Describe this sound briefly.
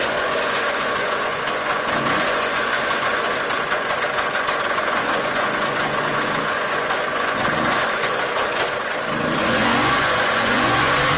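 Victoria Vicky IV moped's single-cylinder two-stroke engine starting abruptly and running loud.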